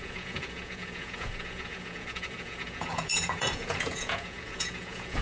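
Magnetic stirrer hot plate switched off, a faint hum as its stir bar spins down, then a few light metallic clinks about three seconds in as the bar settles on the steel plate.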